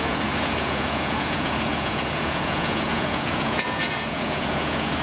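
Fire apparatus engine running steadily, a continuous low drone.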